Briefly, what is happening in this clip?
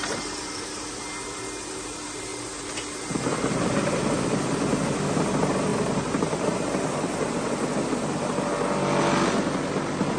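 Motor drive of a Polar 115 ED paper guillotine's automatic down loader running.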